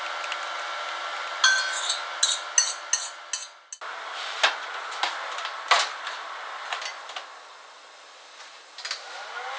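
Glass bowl and utensil clinking and scraping against the glass baking dish in a quick run of sharp clicks. Then the baking dish goes into a Hitachi oven-microwave with a few knocks, and the oven door clicks shut, followed by a few light clicks near the end.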